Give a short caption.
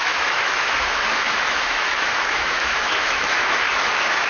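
Concert audience applauding.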